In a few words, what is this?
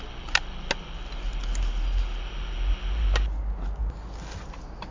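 gear handling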